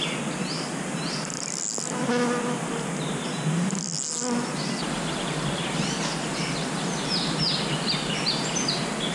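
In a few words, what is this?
fly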